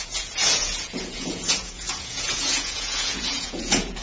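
Self-adhesive foam wall panel being handled against the wall: irregular rustling and crackling of the foam sheet and its backing, with a sharper crackle near the end.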